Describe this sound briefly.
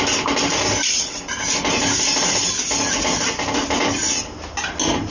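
Wire whisk stirring custard in a stainless steel pot, scraping and clicking rapidly against the metal sides and bottom.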